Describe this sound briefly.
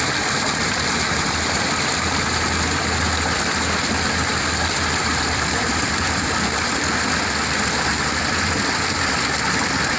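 Steady rush of running water from a small stream spilling down a short waterfall over rocks.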